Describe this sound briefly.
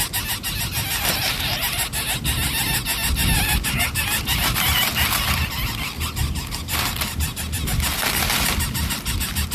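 Lesser coucal nestlings giving continuous raspy, squealing begging calls for food. The calls come in a rapid, steady chatter.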